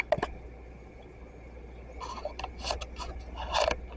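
Handling noises: two sharp knocks just after the start, then a stretch of soft rustling and clicks that grows louder toward the end.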